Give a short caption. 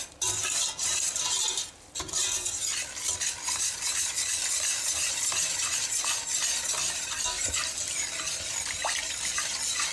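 Wire balloon whisk stirring milk into flour, starch and sugar in a stainless steel pot, the wires scraping and swishing against the metal steadily.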